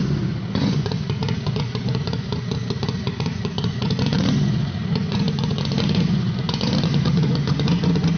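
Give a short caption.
Heavily modified 670cc Harbor Freight V-twin in a dragster, running and revved again and again.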